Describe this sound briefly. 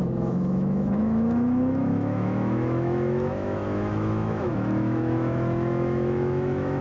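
Cadillac CTS-V with a 7-liter (427) naturally aspirated V8 accelerating hard, heard from inside the cabin.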